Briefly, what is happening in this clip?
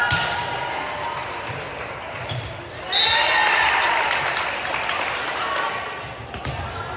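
Volleyball match in a large echoing gym: voices and shouts from players and spectators, a few sharp ball hits, and short high squeaks.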